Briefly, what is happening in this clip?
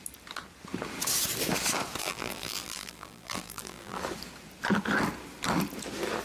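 Close-miked eating sounds of McDonald's soft-serve vanilla ice cream cones: wet licks and bites into the soft serve and crunching of the wafer cone, in irregular bursts with short pauses between them.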